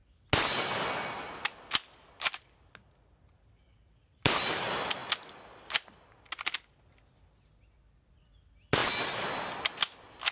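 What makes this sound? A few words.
rifle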